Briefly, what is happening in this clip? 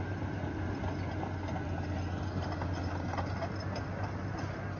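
Komatsu D85EX crawler dozer working on rocky ground: its diesel engine runs steadily under a clatter of steel tracks and knocking rock.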